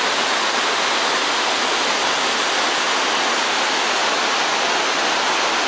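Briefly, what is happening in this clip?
A stream cascading down a small stone-walled fall into a pool: a steady, even rush of falling water.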